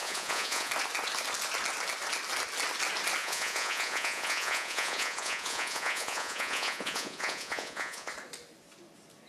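Audience applauding after an opening speech, a dense patter of many hands clapping that fades out about eight and a half seconds in.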